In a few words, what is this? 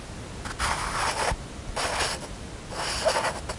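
rustling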